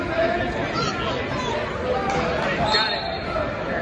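Overlapping voices of spectators and coaches talking and calling out, echoing in a large gym. A couple of brief knocks come about two to three seconds in.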